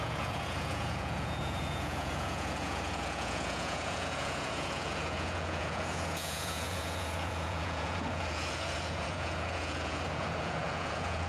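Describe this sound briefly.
Six-cylinder turbo diesel engine of a 1999 John Deere 330LC excavator, running steadily.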